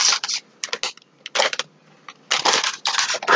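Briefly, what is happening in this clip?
A person blowing a series of short puffs of breath across salt dough to clear loose flour from a fresh paw-print impression.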